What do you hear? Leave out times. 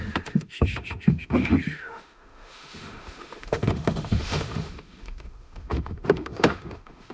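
Scattered knocks and thunks on a kayak as a landing net, fishing rod and a freshly caught speckled trout are handled, coming in several clusters with short pauses between.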